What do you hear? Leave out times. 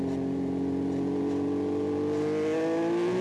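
Yamaha MT-09 SP's 847 cc CP3 inline three-cylinder engine through an Akrapovic carbon racing exhaust, ridden hard.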